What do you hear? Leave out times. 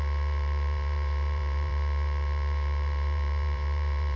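Steady electrical hum: a deep drone with several fixed, higher whining tones above it, holding perfectly level and unchanging throughout.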